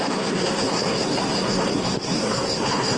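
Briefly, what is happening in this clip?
Lake water lapping at the shore, swelling now and then, under a steady high insect chorus with a fast, even pulse. A faint, steady drone from a distant motorboat runs underneath.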